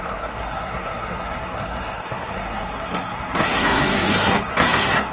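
Diesel engine of an all-terrain telehandler forklift idling steadily. About two-thirds of the way through comes a louder rushing noise lasting about a second and a half, with a short break in it.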